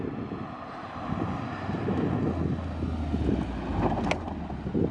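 BMW Z3 roadster driving up and pulling off onto a grass verge, its engine and tyres heard over wind buffeting the microphone. A single sharp click sounds about four seconds in.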